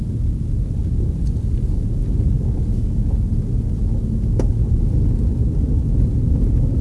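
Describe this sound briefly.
Low road and engine rumble heard from inside a Subaru Impreza driving on a snow-packed road, slowly growing louder, with scattered short sharp clicks.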